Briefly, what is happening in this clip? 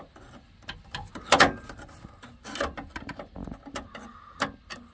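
Hand tools working on a water heater's parts: scattered clicks and knocks.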